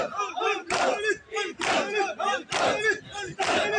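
A crowd of mourners beating their chests in unison for matam, one hard slap about every second, five times, while their chanted lament voices fill the gaps between the strikes.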